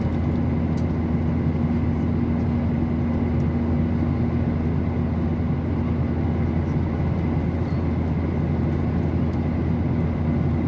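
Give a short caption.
Steady in-flight cabin drone of a Boeing 737-900ER heard from a window seat beside its CFM56-7B engine: a constant low rumble with a strong steady hum and a faint high whine over it.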